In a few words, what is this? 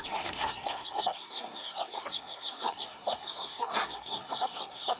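chicken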